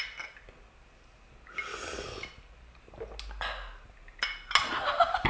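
Porcelain gaiwan lid clinking lightly against the cup, then one noisy slurp of tea drawn in with air about one and a half seconds in. A breathy sound follows near the end.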